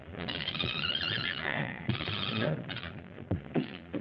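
A monkey screeching in high, wavering calls: one long burst, then two shorter ones, with a sharp click about three and a half seconds in.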